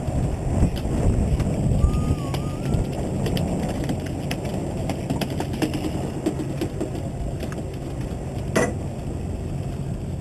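Steady low hum and rush on a sportfishing boat's deck: the boat's engine under wind noise on the microphone, with scattered light clicks and one sharp knock near the end.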